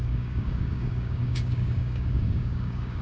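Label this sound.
boat engine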